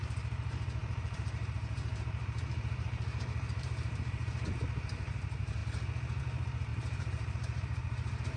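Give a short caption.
John Deere tractor engine running steadily under load while powering a small square baler, with the baler's mechanical clatter over the engine drone.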